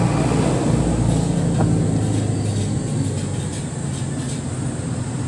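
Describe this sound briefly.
Motor vehicle engines running nearby, a continuous low rumble that rises and eases.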